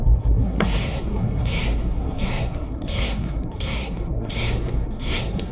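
A carrot being peeled into long strips by hand, the blade scraping along the carrot in a steady series of rasping strokes, about three every two seconds, starting about half a second in.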